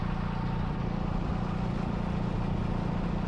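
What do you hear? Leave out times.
1950 Allis-Chalmers HD5 crawler tractor's 2.3-litre two-cylinder two-stroke Detroit Diesel 2-71 engine idling steadily, close up.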